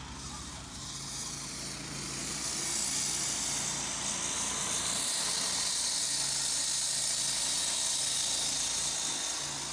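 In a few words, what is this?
road roller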